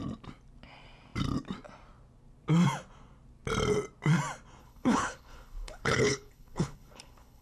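A run of short burps, about seven in quick succession, from a person who has been gulping carbonated ginger ale.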